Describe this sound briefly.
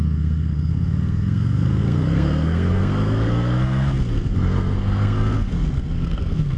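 2013 Harley-Davidson V-Rod Muscle's liquid-cooled V-twin pulling away from a stop.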